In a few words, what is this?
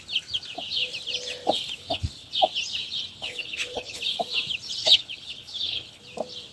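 hen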